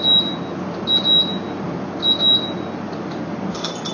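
Faema Faemina coffee machine's control panel beeping three times, each high tone about half a second long and a second apart, as its buttons are pressed. Near the end, coffee beans start to clatter into a Timemore Chestnut Slim metal hand grinder.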